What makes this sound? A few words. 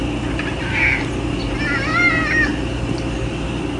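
cat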